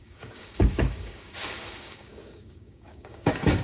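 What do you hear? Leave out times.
Plastic grocery bags rustling as packaged food is taken out and handled, with a few sharp knocks and thunks at irregular intervals as items are set down.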